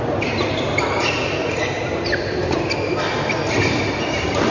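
Badminton doubles rally: sharp racket strikes on the shuttlecock mixed with short, high squeaks of shoes on the court, over steady background murmur.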